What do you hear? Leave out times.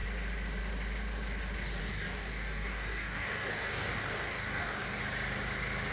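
A Fiat Croma 2500 TD's 2.5-litre four-cylinder turbo-diesel engine idling steadily, heard from inside the cabin.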